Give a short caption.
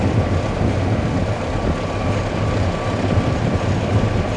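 Diesel locomotive engine running steadily.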